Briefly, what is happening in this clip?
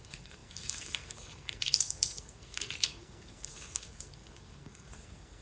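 Plastic piping bag crinkling and crackling as a hand squeezes and handles it, with scattered small sticky clicks.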